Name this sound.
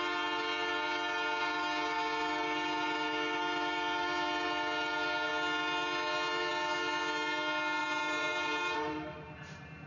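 train horn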